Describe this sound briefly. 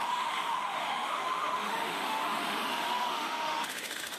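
Drift cars on track: engines revving up and down with tyres squealing and skidding.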